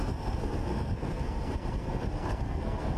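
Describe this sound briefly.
Go-kart engine running hard at racing pace, its pitch rising and falling as the kart accelerates out of corners and slows into them, over a heavy rumble of wind on the microphone.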